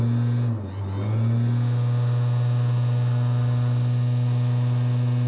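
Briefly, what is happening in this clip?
A 220 V universal motor from a mixer.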